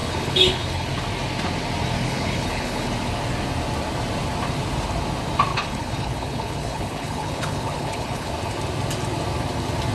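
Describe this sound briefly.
Street traffic rumbling steadily, with battered food sizzling and bubbling in a large deep-fat fryer.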